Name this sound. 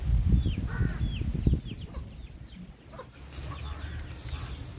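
chicken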